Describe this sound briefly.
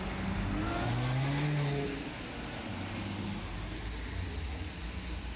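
Cars driving past on a rain-soaked road, their tyres hissing on the wet surface. The hiss swells and fades in three waves.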